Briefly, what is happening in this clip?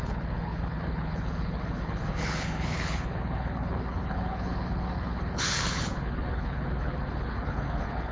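Semi-truck diesel engines idling with a steady low rumble.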